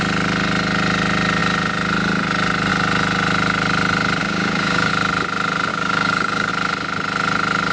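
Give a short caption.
Jansen MB-2000 mini excavator running steadily.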